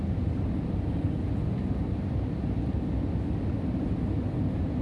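Jet airliner cabin noise: the steady, low rumble of engines and airflow heard from inside the cabin during the descent toward landing.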